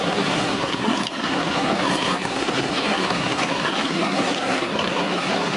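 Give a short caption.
Rain falling steadily on a car's roof and windows, heard from inside the car as an even hiss.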